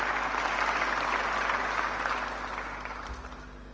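Audience applauding to welcome a speaker to the lectern, the clapping dying away in the last second or so.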